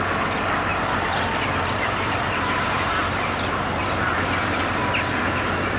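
A 450-horsepower LDH45 diesel-hydraulic shunting locomotive runs steadily at a distance as it moves freight cars, giving a steady low hum under an outdoor hiss. A few short, faint calls sound over it.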